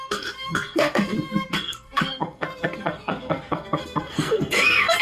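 A woman gagging and retching into a plastic bucket: a rapid, irregular run of short choking heaves, with a wavering moan near the end. She is reacting to the taste and smell of the fish pâté she is trying to swallow.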